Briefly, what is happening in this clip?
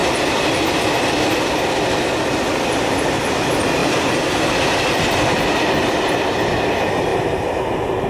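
Freight train passing: an Sr1 electric locomotive and a long string of covered freight wagons running by on the rails.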